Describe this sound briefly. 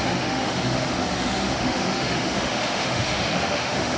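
De Havilland Dash 8-400 turboprop, its two Pratt & Whitney Canada PW150A engines and six-blade propellers running at low power, a steady drone with a low propeller hum.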